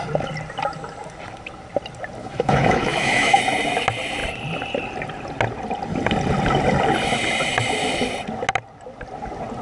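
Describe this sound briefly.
Scuba diver breathing through a regulator.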